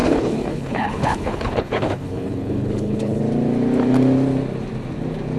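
Subaru WRX's turbocharged flat-four engine driven hard, heard from inside the cabin. After a rough couple of seconds the pitch climbs steadily, drops briefly about five seconds in, then rises again.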